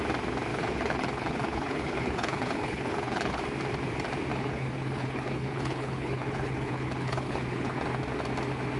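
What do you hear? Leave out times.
ATR 72-600's twin Pratt & Whitney PW127M turboprops at takeoff power during the takeoff roll, a loud, steady propeller and engine drone heard inside the cabin beside the wing.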